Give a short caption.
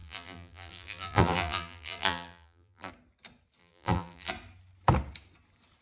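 Ratchet wrench with a 17 mm socket working the front caliper bracket bolts loose.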